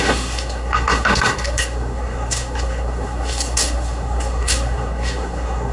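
Spatula knocking and scraping against a metal baking pan lined with parchment paper: a couple of clicks at the start and a quick cluster of sharper taps about half a second in, then only faint scattered ticks over a steady low hum.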